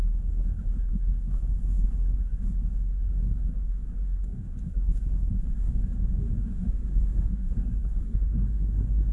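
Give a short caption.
Steady low rumble of a vehicle driving along a concrete road, engine and tyre noise heard from inside the vehicle.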